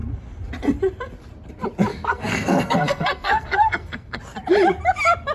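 A group of people laughing together, starting about half a second in and growing into a dense run of overlapping laughter.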